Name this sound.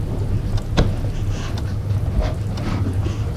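dripping water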